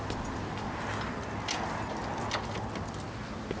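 Keys jangling at a front door with light metallic clicks, one sharper click a little before halfway, over a low steady background hum.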